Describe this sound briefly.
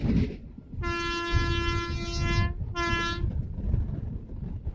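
Kerala Express passenger train running along the track, heard from aboard a coach: a steady rumble and wheel clatter.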